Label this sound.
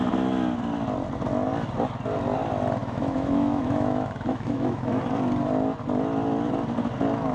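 dirt bike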